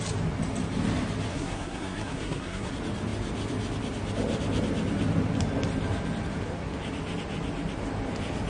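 Colouring pencil scratching faintly on paper in rapid back-and-forth strokes as a drawing is shaded in.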